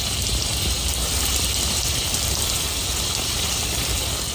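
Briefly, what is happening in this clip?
Freshly lit wood fire crackling with scattered sharp pops.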